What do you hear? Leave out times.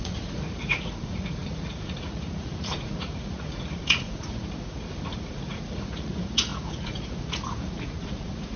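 Close-miked biting and chewing of corn on the cob: scattered crisp clicks and snaps as kernels are bitten off the cob, a few much louder than the rest, over a faint steady low hum.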